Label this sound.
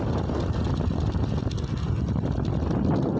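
vehicle engine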